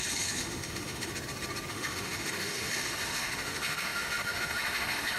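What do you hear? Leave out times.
An Alco S1 model locomotive's ESU LokSound Select Micro sound decoder playing its newly loaded diesel engine start-up sound through the model's small speaker.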